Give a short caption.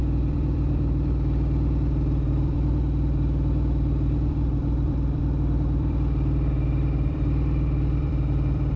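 A 2013 Ducati Monster 1100 EVO's air-cooled L-twin running steadily through a Termignoni exhaust, holding an even pitch throughout.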